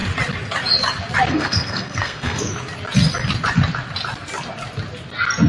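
Basketball dribbled on a hardwood gym floor, a run of dull bounces with short high sneaker squeaks between them; the scoreboard horn cuts off at the very start.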